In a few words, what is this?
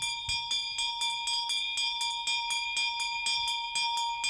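bell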